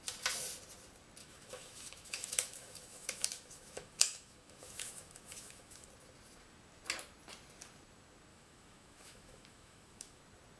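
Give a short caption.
A sheet of origami paper being folded and creased by hand: scattered crisp rustles and short swishes, with quiet pauses between the folds.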